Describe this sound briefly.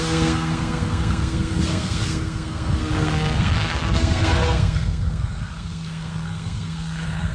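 OMPHOBBY M2 V2 micro electric RC helicopter in flight in idle up two, its tail motor reversed to quiet the tail. Its motors give a steady whine, and the rotor whoosh swells and fades as it manoeuvres.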